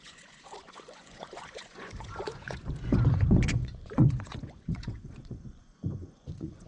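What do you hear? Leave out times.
Water splashing and knocking against a small inflatable boat as a hooked small largemouth bass is played alongside and landed.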